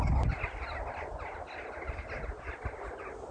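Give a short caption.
Wind buffeting the microphone.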